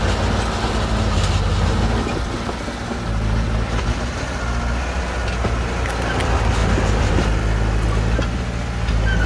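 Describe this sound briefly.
Shantui DH17C2 bulldozer's diesel engine running steadily under load as it pushes rock fill, rising and falling a little, with a few sharp knocks.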